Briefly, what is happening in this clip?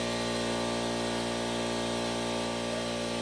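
Electric power tool motor running steadily at one constant speed, with no change in pitch or load.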